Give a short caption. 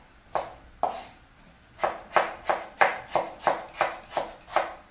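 Broad-bladed kitchen knife chopping tomatoes on a wooden cutting board.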